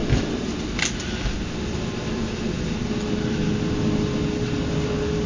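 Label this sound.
card sleeve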